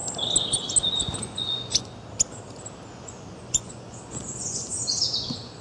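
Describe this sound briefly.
Small woodland songbirds chirping and calling: many short, high chirps and quick trills in irregular bursts. A few sharp taps stand out between the calls.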